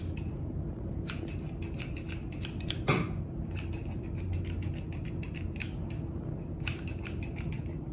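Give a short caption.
Hair-cutting scissors snipping close to the microphone in quick runs of crisp snips, broken by short pauses.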